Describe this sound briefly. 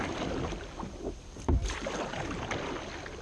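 Kayak paddle strokes.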